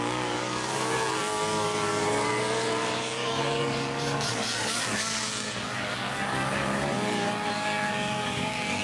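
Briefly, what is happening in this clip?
Racing go-karts' small engines running around a dirt oval. Their engine notes rise and fall in pitch as they accelerate out of the turns and pass by.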